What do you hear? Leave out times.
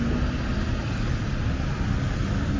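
Road traffic with a motor vehicle's engine running close by.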